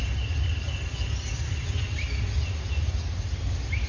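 A low, steady rumbling that the listener cannot identify and suspects could be a plane. Faint bird chirps and a thin, steady insect tone sit above it.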